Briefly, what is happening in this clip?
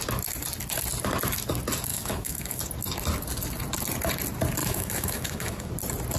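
Budgerigars cracking and husking seeds in a plastic tub: a steady run of small, quick crackling clicks.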